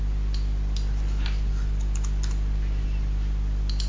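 Computer keyboard keys and a mouse clicking: scattered light taps over a steady low hum, with two quick clicks near the end as a dialog's OK button is pressed.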